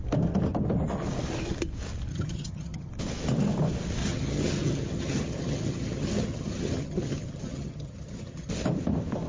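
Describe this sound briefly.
Rummaging through wheelie bins: plastic rubbish bags rustling and crinkling, with glass bottles clinking and knocking together in many irregular strokes.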